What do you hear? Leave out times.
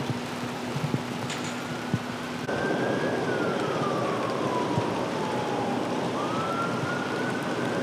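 A faint emergency-vehicle siren wailing in slow rises and falls over steady wet-street background noise.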